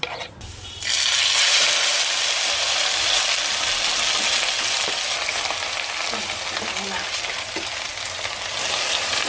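A few knife strokes on a wooden cutting board, then, from about a second in, hot oil sizzling and bubbling steadily in a black wok over a wood fire.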